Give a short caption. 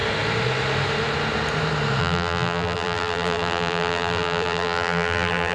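A heavy machine's engine running steadily.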